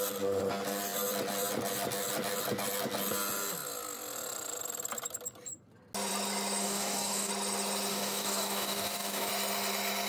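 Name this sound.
bandsaw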